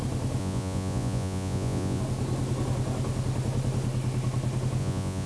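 Motorcycle engine running steadily at low revs, a low even hum with a rapid regular pulse.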